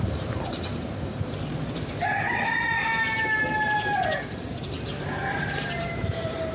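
A rooster crowing: one long call of about two seconds that holds its pitch and then drops at the end, followed a little later by a fainter, shorter crow.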